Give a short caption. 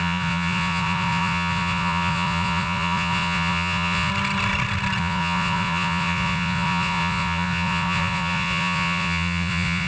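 IAME Leopard 125cc two-stroke kart engine screaming at a steady high pitch near full revs.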